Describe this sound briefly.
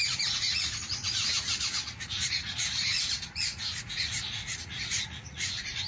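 Birds in the trees squawking and chattering, many harsh calls overlapping one another.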